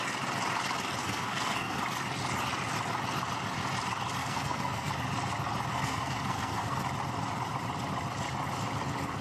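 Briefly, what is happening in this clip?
Ex-NSW 44 class and 80 class Alco diesel-electric locomotives working under power as the ballast train departs: a steady heavy diesel drone, mixed with road and wind noise from a car driving alongside.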